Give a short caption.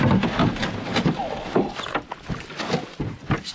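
Canoe being boarded and pushed off from the shore: irregular knocks, thuds and scrapes against the hull.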